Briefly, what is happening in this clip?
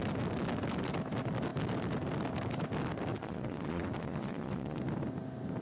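Motorboat running steadily at speed, trimmed out on plane: a constant engine drone under heavy wind buffeting on the microphone and rushing water.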